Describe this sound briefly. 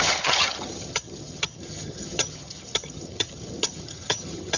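Hand-forged Viking-style fighting axe chopping into dead wood.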